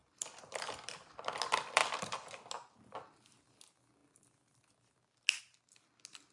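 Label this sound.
makeup pencils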